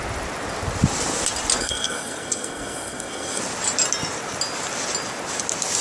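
Metal climbing gear clinking now and then as a roped climber scrambles over rock: a few light, ringing clinks, the sharpest about a second in, with more near the middle and near the end.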